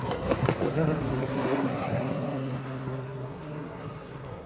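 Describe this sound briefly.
Race car engines passing at speed.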